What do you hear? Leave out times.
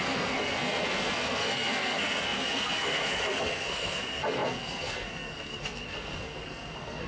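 A Thameslink Class 700 (Siemens Desiro City) electric multiple unit pulling past at low speed.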